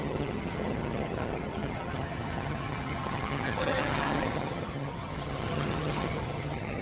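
MSRTC ST diesel bus engines running in a depot yard, a steady low rumble as a bus moves past, with a short burst of hiss about halfway through. People's voices mix in.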